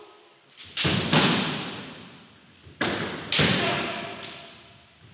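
Kendo fighters' loud shouts (kiai) with foot stamps on a wooden floor and sharp cracks of bamboo shinai striking, echoing in a large hall. Two such exchanges come about half a second in and about two and a half seconds in, and a third shout and stamp near the end.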